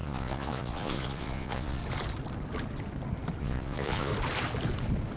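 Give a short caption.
Steady wind buffeting the microphone, with several bursts of water splashing as a hooked striped bass thrashes at the surface beside the kayak.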